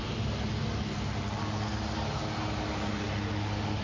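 Long-tail boat's engine running steadily at a constant low pitch, heard from on board.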